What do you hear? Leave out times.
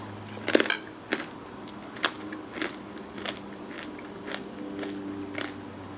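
Close-up eating sounds: a person chewing a mouthful of ice cream with cookie toppings, with many short crunches and wet mouth clicks and an occasional spoon clink.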